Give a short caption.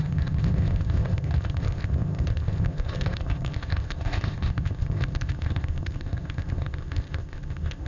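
Can-Am ATV engine running at a steady cruise, its pitch rising and falling a little with the throttle, under heavy wind rumble on the microphone and frequent ticks of tyres on a wet gravel track.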